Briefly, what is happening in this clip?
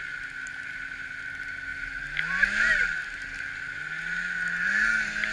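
Snowmobile engine under load in deep snow, its pitch rising and falling again and again as the throttle is worked, over a steady high whine.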